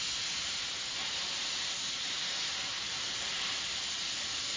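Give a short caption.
Plasma cutter running with a loud, steady hiss while cutting sheet metal, cutting out briefly about half a dozen times before starting again.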